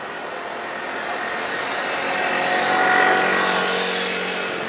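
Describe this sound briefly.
Rigid inflatable boat speeding past under engine power.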